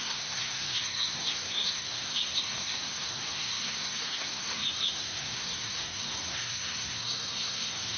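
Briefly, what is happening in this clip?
Insects trilling steadily at a high pitch.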